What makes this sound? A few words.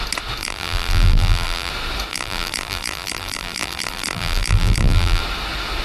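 computer mouse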